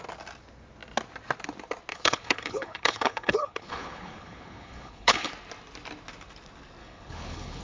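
Skateboard clacking and clattering on pavement: a quick run of sharp knocks through the first half, then one loud clack about four and a half seconds in.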